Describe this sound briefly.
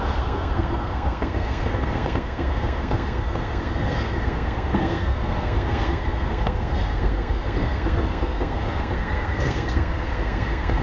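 E233-series electric train running at speed, heard from inside the leading car: a steady rumble of wheels on rail with scattered sharp clicks, as it crosses a steel truss bridge.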